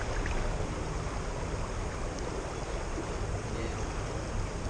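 Steady rush of a flowing stream, with a low wind rumble on the microphone.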